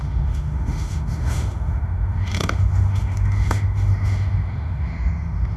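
Swiss Army knife blade cutting small chips out of a notch in a wooden stick: faint scraping and nicking strokes, with one sharp click about two and a half seconds in and a fainter one about a second later.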